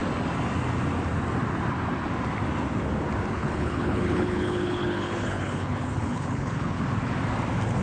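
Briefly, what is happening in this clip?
Busy road traffic: a steady stream of cars, vans and motorcycles passing at speed, with tyre noise and engines.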